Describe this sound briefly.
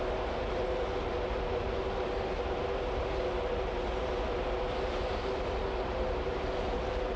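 The Mega Smeralda ferry's machinery drones steadily, heard from the open deck: a broad rumble with two held humming tones.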